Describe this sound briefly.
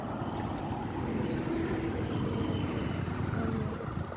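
Motorcycle running at road speed, its engine mixed with rushing wind and road noise.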